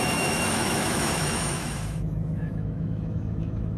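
Jet aircraft noise on the airport apron: a loud hiss with several steady high-pitched whining tones. About two seconds in it cuts off abruptly to the low, steady rumble of a car on the road, heard from inside the car.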